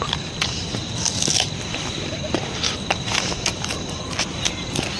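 Irregular crackling and rustling of leaves and plant stems, with a faint steady high insect trill behind it.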